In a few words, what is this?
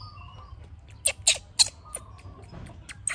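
monkey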